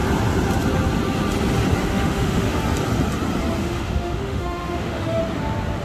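Small ocean waves breaking and washing up the sandy beach, with wind noise on the microphone.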